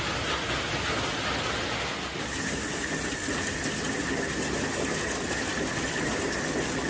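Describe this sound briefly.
Heavy rain and hail falling in a steady, dense hiss.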